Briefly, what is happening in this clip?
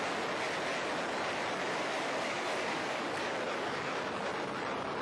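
Wind rush on the onboard microphone mixed with engine noise from a Factory Five Racing Challenge roadster at racing speed.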